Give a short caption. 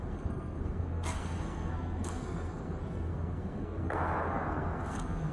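Honour guards' rifle drill.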